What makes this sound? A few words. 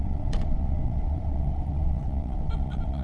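rumble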